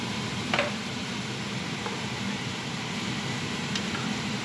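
Steady hiss of chicken cooking in curry paste and coconut milk in a pan. The spatula knocks against the pan about a second in, with a couple of lighter clicks near the end.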